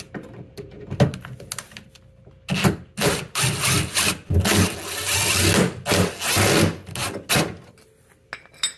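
DeWalt 20V cordless drill backing screws out of a refrigerator's bottom door-hinge bracket, running in several short spurts. A couple of light metallic clicks come near the end.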